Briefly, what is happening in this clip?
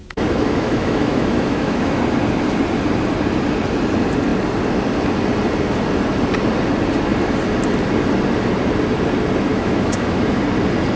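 A steady, even rushing noise on a large ship's upper deck.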